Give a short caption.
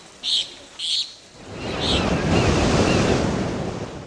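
Short bird chirps in quick bursts.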